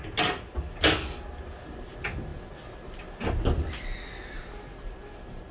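Several sharp knocks and clunks inside an E231 series commuter train car, over a steady low rumble, with a faint high tone starting about four seconds in.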